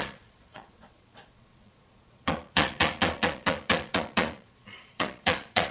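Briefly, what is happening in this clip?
A hammer tapping a screwdriver wedged into the seam of a door hinge to drive the hinge pin up and out. There are a few taps early.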